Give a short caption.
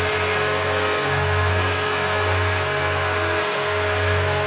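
Bixler 3 RC plane's Turnigy Aerodrive SK3 1500kv brushless outrunner motor and propeller running at a steady throttle, an even whine with several pitches, over a low pulsing rumble.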